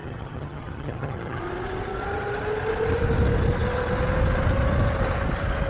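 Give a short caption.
Electric mountainboard's motor whining over the low rumble of its tyres on asphalt, the pitch falling and rising with speed.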